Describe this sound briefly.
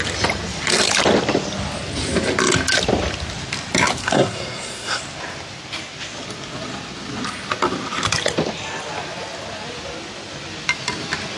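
Die-cast toy cars dropping one after another off a ledge into a tub of water: a series of short, sharp splashes.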